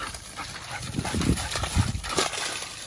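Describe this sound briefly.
A dog running flat out across waterlogged grass and shallow puddles: quick, irregular paw thuds with some splashing.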